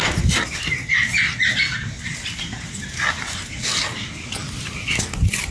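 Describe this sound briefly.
Pug puppies giving short high whimpers and yips in small clusters.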